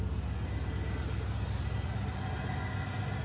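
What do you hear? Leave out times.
2002 Camaro SS's 5.7-litre LS1 V8 cold start.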